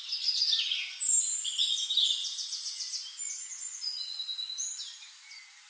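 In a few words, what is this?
bird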